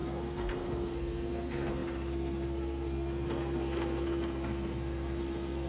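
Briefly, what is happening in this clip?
Kubota 080 excavator's diesel engine running steadily at working speed.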